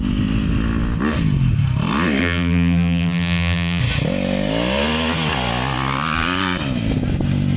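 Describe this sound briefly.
Dirt bike engine running hard on a motocross track, its pitch swinging up and down over and over as it revs, shifts and passes.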